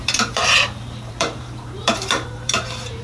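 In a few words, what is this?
spoon in pot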